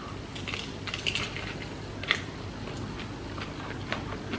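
A person biting into and chewing a crisp romaine lettuce leaf wrapped around tomato, feta and avocado: a run of faint crunches, one louder crunch about two seconds in.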